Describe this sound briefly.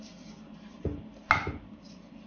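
Stainless steel ice cream maker bowl and spatula knocking and scraping against a metal basin as thick, freshly churned chocolate ice cream is emptied out. About four short knocks and scrapes.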